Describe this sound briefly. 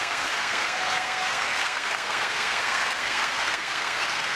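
Large audience applauding steadily, welcoming a guest who has just been introduced.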